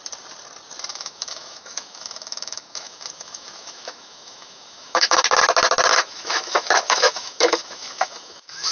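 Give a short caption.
Workshop tool handling: scattered clicks and knocks of parts and a screwdriver.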